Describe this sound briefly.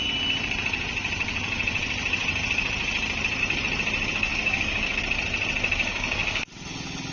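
Auto-rickshaw and motorbike engines running steadily at low speed as they pick their way through a potholed road.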